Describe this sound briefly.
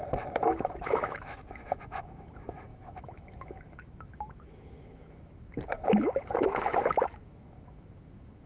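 Water splashing and sloshing as a hooked largemouth bass is played at the surface and lifted out, in a run of uneven splashes and clicks.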